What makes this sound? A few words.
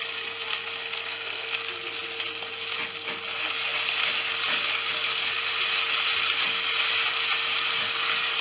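frying food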